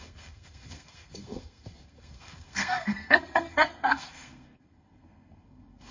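Miniature dachshunds shuffling and rustling in a fleece dog bed with faux-fur blankets as a wet one climbs over the other. About two and a half seconds in, a short run of five or so sharp, pitched vocal sounds rises above the rustling.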